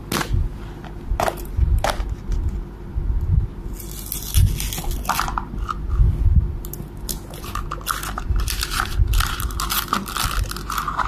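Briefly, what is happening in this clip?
Hands handling hard plastic surprise-egg capsules and small toy figures: scattered clicks and taps of plastic. Several longer bursts of plastic wrapper crinkling come in between.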